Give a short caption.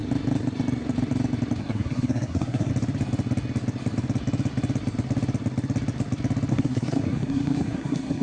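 Freshly rebuilt Honda Astrea single-cylinder four-stroke engine.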